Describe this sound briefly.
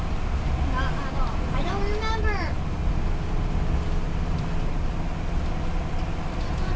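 Motorhome engine and road noise heard inside the cab while driving: a steady low drone.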